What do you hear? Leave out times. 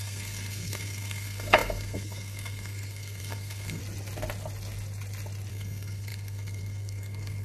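Fat and juices on a hot roasting tray sizzling steadily around a part-roasted chicken, slowly dying down, while raw potato cubes are added to the tray.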